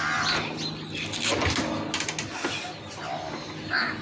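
A motorcycle's kick-start lever kicked, giving a few sharp clanks a second and a half to nearly three seconds in, with the engine not catching; the kick-starter is slipping.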